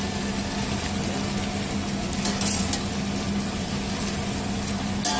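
Hot water poured from a steel pot into a pan of simmering curry, over a steady low hum. A sharp metal clink comes near the end.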